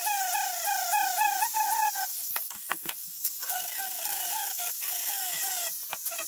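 Flex-shaft rotary tool engraving lines into a wooden sword grip: a high whine whose pitch climbs and drops in a quick repeated pattern, about five times a second, as the bit cuts. The whine breaks off for about a second near the middle, where there are a few clicks, and briefly again near the end.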